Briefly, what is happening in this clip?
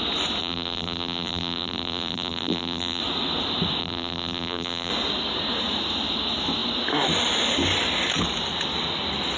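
Steady outdoor background hiss with a few handling noises: short rustles and a couple of knocks as the phone moves against clothing.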